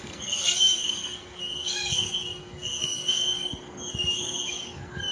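Playground swing creaking as it swings: the metal chains squeal at their hangers roughly once a second, in short high squeaks of uneven length.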